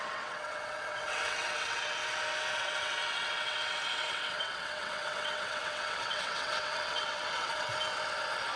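HO-scale model train running on the layout: a steady mechanical hum with light clicks coming a little more than once a second from about halfway in.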